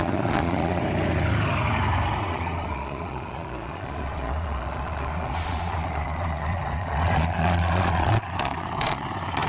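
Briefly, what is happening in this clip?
Scania 144 V8 truck drives past loudly through its open exhaust.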